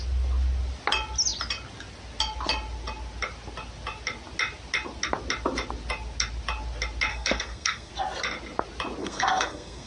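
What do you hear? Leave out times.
Bursts of short clucking, chattering animal calls, some close together and clicky.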